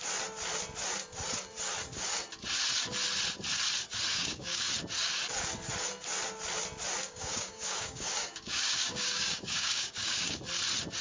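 Large crosscut handsaw cutting through a log, back and forth in quick, even rasping strokes, about three a second.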